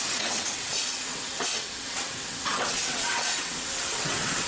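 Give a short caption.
Factory machinery running: a steady hiss with frequent clanks and clicks mixed in.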